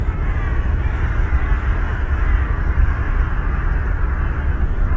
Berlin, Plänterwald, Spree - coal freighter shunting
coal freighter shunting and freeing the water way from ice, in front of heating plant Klingenberg, ambience, crows, distant sounds from the power station
(Sony PCM D50, DPA4060)